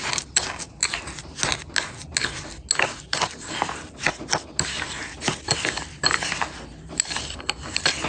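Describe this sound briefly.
Wooden spoon mashing and stirring butter into brown sugar in a glass bowl, knocking and scraping against the glass. A few separate taps come first.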